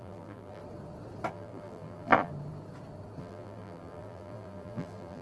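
A few light knocks or clicks over a faint steady hum. The loudest comes about two and a half seconds in.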